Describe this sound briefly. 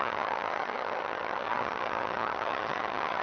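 Steady busy-street ambience: a murmur of distant voices mixed with traffic noise.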